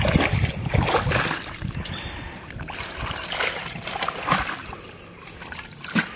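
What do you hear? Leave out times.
Water splashing and dripping from a wet cast net full of mud and fish as it is set down on a raft, with irregular small wet slaps and ticks.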